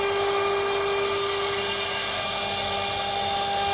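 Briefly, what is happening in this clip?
CNC wood router's spindle running with its bit cutting grooves into a wooden panel. It makes a steady whine over the noise of the cut, and one tone swells and fades in stretches as the bit moves along the groove.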